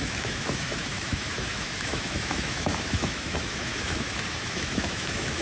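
Light rain pattering on a lake's surface: a faint, steady hiss dotted with small drop ticks, one louder tick about three seconds in.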